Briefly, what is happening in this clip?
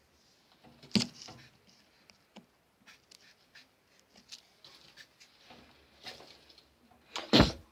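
Cage birds, cockatiels among them, moving about with scattered faint chirps and scratching.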